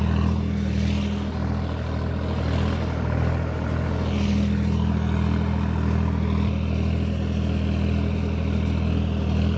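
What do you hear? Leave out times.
Tractor diesel engine running steadily under load while pulling a disc harrow through the field, heard close up from the driver's seat.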